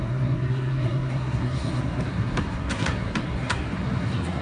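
HP Color LaserJet Pro laser printer running a print job on a label sheet: a steady mechanical hum, with a run of sharp clicks about one and a half to three and a half seconds in as the sheet feeds through.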